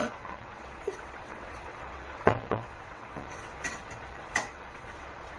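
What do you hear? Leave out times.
Spicy pork rib stew simmering in a wok over a gas burner: a steady low hiss and bubbling.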